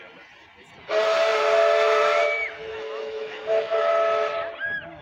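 Steam whistle of the WAGR steam locomotive S549 blowing a two-toned blast with steam hiss, starting about a second in. It dips partway and blows loud again before cutting off near the end.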